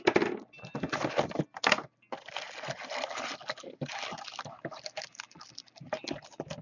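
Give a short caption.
Hands handling and opening a cardboard trading-card box: scattered taps and knocks.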